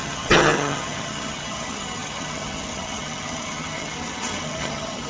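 Steady hum of print-shop machinery, with a mid-pitched tone that drops in and out every second or so. There is a brief loud rustle from the camera being swung round about half a second in.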